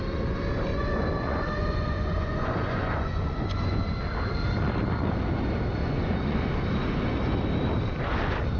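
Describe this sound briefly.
Suzuki e-Lets electric scooter's motor whining under way, over a steady low rush.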